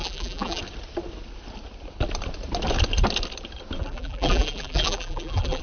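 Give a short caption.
Mountain bike riding fast down a dirt forest trail: its tyres roll over dirt and roots, and the bike rattles and clacks over the bumps. Wind buffets the microphone as a heavy low rumble that rises and falls with speed.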